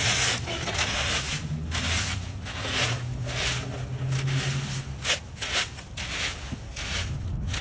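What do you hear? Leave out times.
Plastic leaf rake scraping damp leaves across a concrete sidewalk in repeated, irregular strokes, with a shovel scraping leaves up off the pavement.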